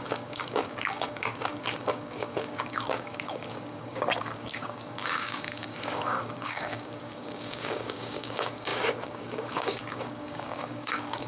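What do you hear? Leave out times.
Close-miked crunching and chewing of sauce-glazed fried chicken legs and wings, with many sharp, crisp crackles of the fried skin all through.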